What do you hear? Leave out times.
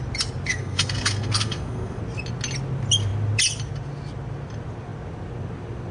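Glass light bulbs and their sockets being handled during a bulb swap on a dim bulb tester.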